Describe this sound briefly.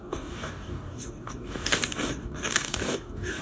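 Thick slime being stretched and pulled by hand, giving off many small crackles and clicks at irregular intervals.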